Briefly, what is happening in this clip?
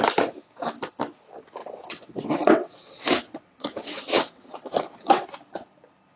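A cardboard box and its paper packaging being torn and pulled open by hand: irregular crinkling, rustling and tearing.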